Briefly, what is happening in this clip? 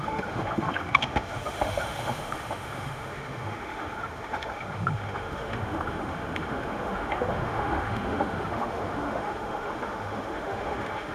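Underwater ambience on a scuba dive: a steady hiss and crackle of the water.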